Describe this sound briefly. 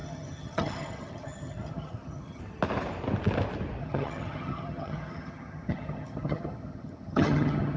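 Fireworks going off.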